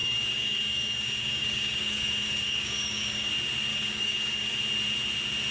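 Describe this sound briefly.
Table saw switched on and running at speed with a steady high whine.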